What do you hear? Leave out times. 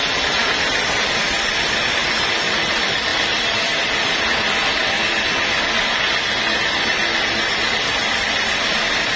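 Sawmill band saw running and cutting lengthwise through a teak slab: a steady, even sawing noise with no breaks.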